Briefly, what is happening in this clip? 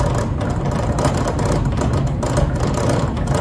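Quasi-direct-drive exoskeleton actuator on a test bench, its motor and steel-toothed partial spur gear chattering and rattling irregularly as it is driven by a pseudo-random torque input.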